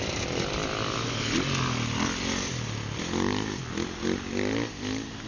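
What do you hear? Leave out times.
Off-road dirt-bike engines revving hard as several riders pass one after another on a dirt track, the pitch climbing and falling again and again with throttle and gear changes.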